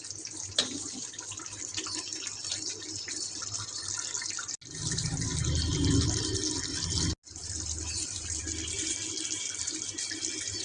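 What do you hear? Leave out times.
Chicken curry simmering and sizzling in a nonstick pan, a steady hiss, with a few sharp clicks of a slotted metal spatula against the pan.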